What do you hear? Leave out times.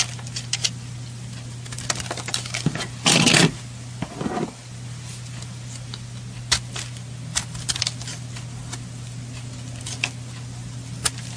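Knife blade carving a bar of white soap: short, crisp scrapes and crunches as flakes and crumbs break off.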